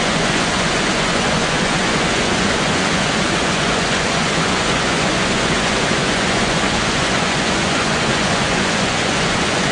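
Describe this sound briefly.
Waterfall rushing.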